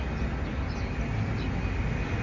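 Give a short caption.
Outdoor background noise.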